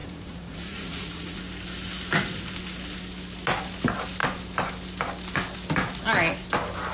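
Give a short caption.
Tofu scramble being stirred with a spatula in a frying pan.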